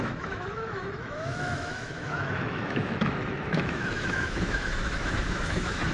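Electric motor drive of a Traxxas TRX-4 1/10-scale RC crawler whining, its pitch rising and falling with the throttle, over gritty noise from the tyres churning dry dirt. About three and a half seconds in it becomes louder and steadier.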